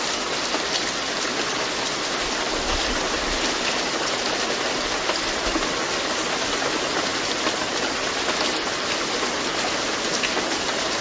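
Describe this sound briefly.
A loud, steady rushing noise like heavy rain.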